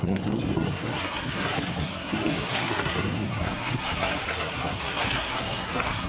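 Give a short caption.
Wind buffeting the microphone over the hiss and rush of water along a sailboat's hull under way.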